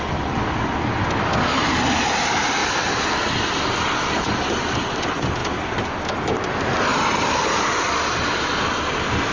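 Highway traffic noise, a steady rush of tyres and engines, swelling as cars pass close by about one and a half seconds in and again near the end, with a brief run of faint ticks midway.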